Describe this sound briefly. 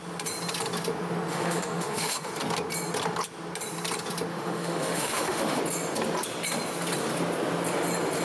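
Automatic pipe processing machine running: a steady hum from its drive with frequent irregular clicks and metallic clanks from the tooling as pipes are worked.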